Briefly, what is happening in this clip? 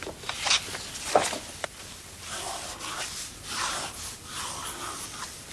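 Pencil writing on paper at a wooden desk: short scratching strokes and small knocks.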